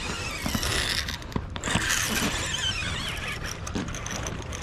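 Baitcasting reel's drag screaming as a hooked tarpon runs and strips line, a high wavering whine over hiss.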